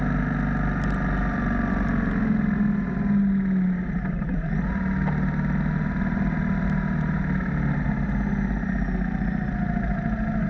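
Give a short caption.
BMW R1200 motorcycle's boxer-twin engine running under way.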